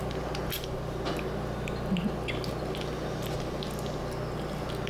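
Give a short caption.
Small clicks and taps of a plastic syringe and mixing container being handled while warm water is measured out, over a steady background hum.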